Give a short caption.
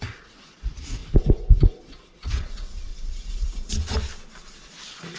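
Workshop handling noises.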